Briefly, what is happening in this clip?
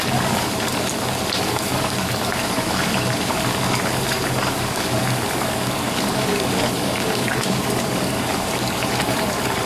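A pot of kimchi nabe hotpot broth boiling steadily, with a continuous bubbling hiss and scattered small pops, over a low steady hum.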